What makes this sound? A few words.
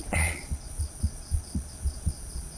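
cricket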